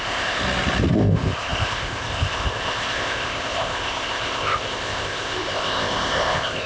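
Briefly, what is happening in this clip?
Fendt tractor's diesel engine running steadily as it pulls a forage wagon up onto a silage clamp.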